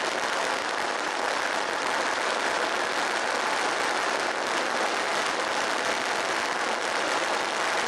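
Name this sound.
firecrackers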